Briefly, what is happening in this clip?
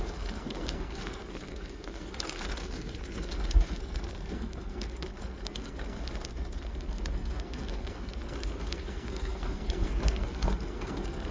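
Jeep Wrangler driving on a gravel road, heard from inside the cab: a steady low rumble of engine and tyres, with irregular knocks and jolts as it rolls over the gravel and bumps.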